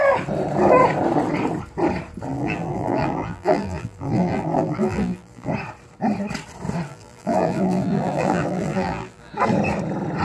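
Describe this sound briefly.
Dogs growling in play while tugging hard on a rope toy.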